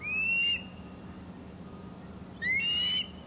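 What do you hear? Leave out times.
Ospreys at the nest calling.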